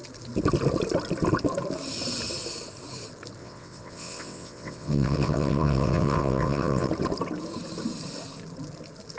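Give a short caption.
Scuba diver breathing through a regulator underwater.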